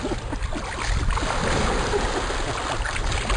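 Shallow seawater washing and splashing around a small Yorkshire terrier paddling in the surf, with a few sharper splashes in the last second or so.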